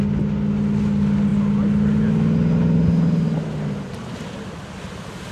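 V8 engine of a hot-rod personal watercraft running at speed on the water, a steady note that drops away about four seconds in, leaving wind and water noise.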